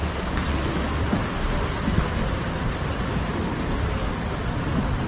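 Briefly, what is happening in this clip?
Water splashing from a row of small fountain jets in a shallow stone channel.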